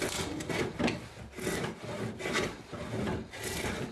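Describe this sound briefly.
Antique wooden plough plane cutting a groove along the edge of a board: its iron shaves the wood in a run of short strokes.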